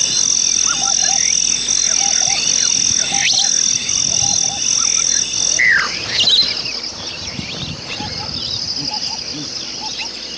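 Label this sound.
animal chorus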